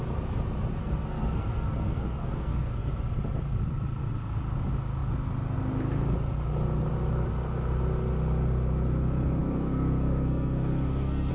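Motor vehicle engine running steadily at close range, a low hum whose pitch shifts slightly about five and a half seconds in.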